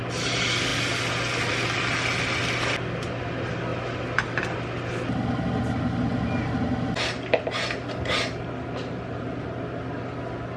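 Dried baby anchovies in a hot nonstick pan: a sizzling hiss for a couple of seconds as a spoonful of mirin goes in, then dry rustling and a few scraping strokes in the pan, over a steady low hum.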